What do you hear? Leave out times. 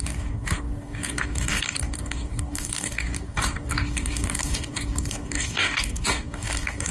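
Hands squishing, folding and pulling apart thick slime in a plastic tub: irregular sticky crackles and pops.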